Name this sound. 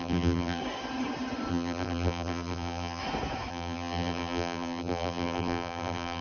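freight train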